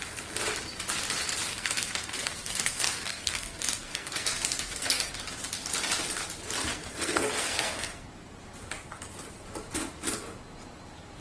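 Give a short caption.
Small metal cat food tins being set down and knocked together, with scattered sharp clicks.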